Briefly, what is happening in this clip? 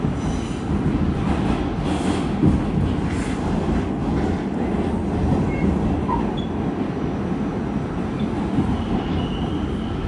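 Inside an R46 subway car running through the tunnel: a loud, steady rumble of steel wheels on the rails.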